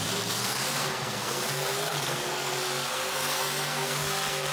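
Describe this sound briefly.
A monster truck's engine revving hard while the truck spins donuts.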